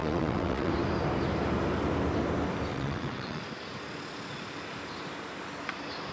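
A passing vehicle's low engine rumble with a steady hum, fading away about three seconds in.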